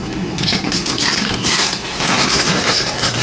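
Plastic bag of shredded mozzarella crinkling and rustling as it is handled, a dense run of irregular crackles starting about half a second in.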